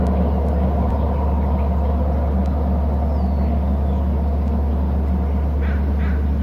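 A steady low hum with a light hiss, with a bird calling a quick series of five or six short, faint notes about five and a half seconds in.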